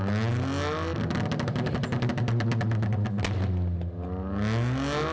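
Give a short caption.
Two 1.0-litre turbo three-cylinder engines with modified exhausts, a VW Up TSI and a Chevrolet Onix Turbo, revved hard at the same time, their pitch climbing and dropping a few times. A rapid crackle of exhaust pops and bangs runs through the revving.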